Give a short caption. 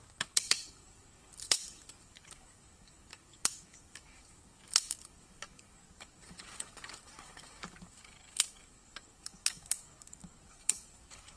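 Wood fire crackling.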